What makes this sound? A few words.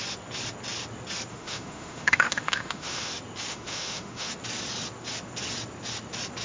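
insects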